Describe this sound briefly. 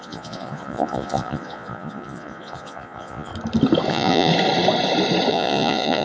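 Scuba diver breathing through a regulator underwater: a short hiss of inhaled air.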